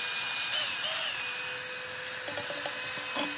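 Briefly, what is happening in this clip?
Cordless drill with a foam polishing pad spinning against an aluminium cold air intake pipe, buffing compound into it. Its motor gives a steady whine.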